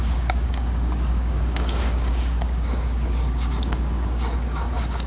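Stylus tapping and scratching lightly on the screen of a Huion Kamvas GT-191 pen display, a scatter of short clicks, over a steady low hum.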